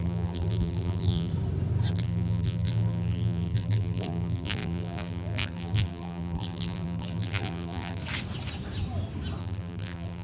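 Birds chirping in short, scattered calls, over a low steady hum that fades out about halfway through.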